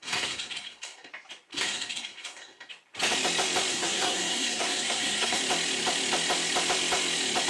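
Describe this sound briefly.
Kawasaki F7 175cc single-cylinder two-stroke dirt bike being kickstarted over and over.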